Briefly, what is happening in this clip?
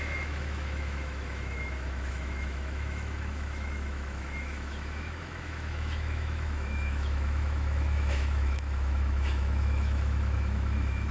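Low vehicle engine rumble with a repeated high-pitched beeping, as of a reversing alarm.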